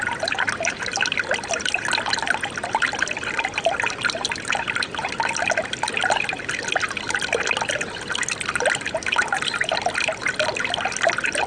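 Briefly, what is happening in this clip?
Shallow flowing water trickling and babbling steadily, with many small bubbling plinks and no pause.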